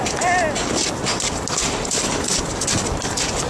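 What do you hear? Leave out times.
Footsteps on a wet, slushy sidewalk, a steady run of small crunching and slapping steps, with a toddler's brief wordless vocal sounds rising and falling now and then.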